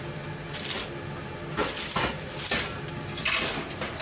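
Metal cookware clattering and knocking against a wire shelf rack as a pot is pulled out, in four or five separate knocks, over a steady low hum.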